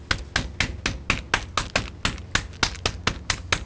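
Smooth face of a meat mallet pounding a chicken breast flat inside a zip-top plastic bag, about four even blows a second.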